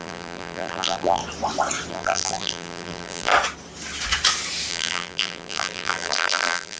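Handling noises on a carpeted floor: a sharp knock about three and a half seconds in as a tablet is set down, then scraping and rustling as a plastic ball-track cat toy is slid across the carpet, loudest about six and a half seconds in.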